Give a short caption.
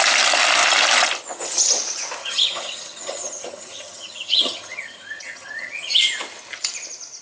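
Potato wedges deep-frying in hot oil in a saucepan.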